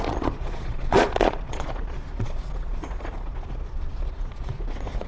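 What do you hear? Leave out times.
Zipper of a BUBM fabric headphone case being pulled shut in short, effortful strokes, with fabric rustling: the case is hard to close over the headphones inside.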